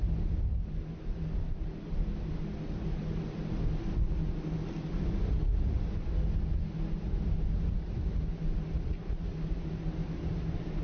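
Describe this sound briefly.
Wind buffeting the camera microphone: a loud, gusting low rumble, with a steady low hum underneath.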